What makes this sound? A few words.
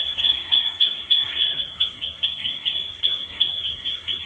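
bird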